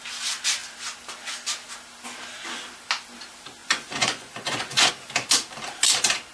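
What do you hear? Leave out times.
Scattered clicks, knocks and clatter of metal hand tools being picked up and put down on a workbench, with a few louder knocks, over a faint steady hum.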